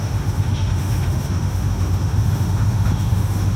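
Outdoor background sound: a steady low rumble under a thin, steady high-pitched drone, with a few faint soft clicks.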